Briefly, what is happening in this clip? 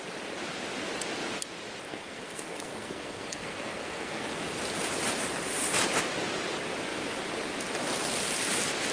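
Steady rushing background noise.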